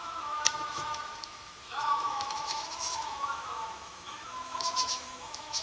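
Small clicks and scrapes from fingers handling a plastic photocell housing and its wires, the sharpest within the first second and a few more near the end, over a faint distant voice holding drawn-out tones.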